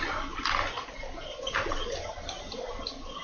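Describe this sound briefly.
Irregular short clicks of a computer mouse and keyboard as the user works, over faint background hiss.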